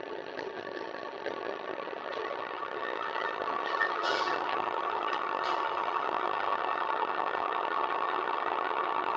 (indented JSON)
{
  "title": "Tufo, The Train Between Altavilla and Benevento, Italy - sounds from the traintrip",
  "date": "2012-07-03 16:06:00",
  "description": "The beautiful train line between Benevento and Avellino in the rural area of Irpina is threatened to be shut down in October 2012. Also the line between Avellino and Rocchetta is facing its end. The closing of the rail lines is a part of a larger shut down of local public transport in the whole region of Campania. These field recordings are from travels on the train between Benevento-Avellino and are composed as an homage to the Benevento-Avellino -and Avellino-Rocchetta line.\nRecorded with contact mic, shotgun and lavalier mics.",
  "latitude": "41.01",
  "longitude": "14.82",
  "altitude": "229",
  "timezone": "Europe/Rome"
}